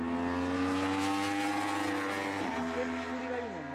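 Honda CBR1000RR's inline-four engine pulling hard on track, its pitch climbing slowly, then the revs drop suddenly about two-thirds of the way through and fall further near the end.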